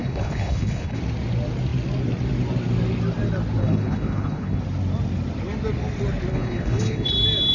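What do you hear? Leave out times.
Road traffic in a jam: a steady low hum of idling and slow-moving car and minibus engines, with voices in the background.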